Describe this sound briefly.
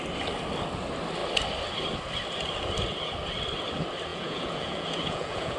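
Wind buffeting the microphone over sea water lapping around the angler, with the steady whir of a spinning reel being cranked as a hooked fish is reeled in.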